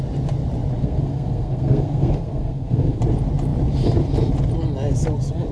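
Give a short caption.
Car engine and road noise heard from inside the cabin while driving, a steady low hum throughout.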